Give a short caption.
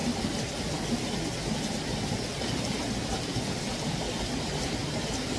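Steady rushing of a mountain stream flowing over rocks.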